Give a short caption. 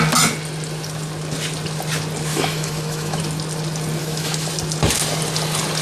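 Butter melting and sizzling softly in a frying pan, over a steady low hum. A few sharp knocks and clinks break in now and then.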